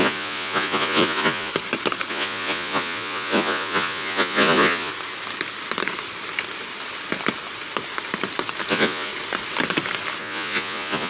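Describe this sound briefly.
Rain falling steadily as a continuous hiss, with many irregular sharp taps of drops striking nearby surfaces close to the microphone.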